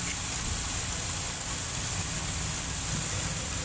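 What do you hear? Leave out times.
Steady low rumble with a constant hiss over it; no distinct knocks or handling sounds stand out.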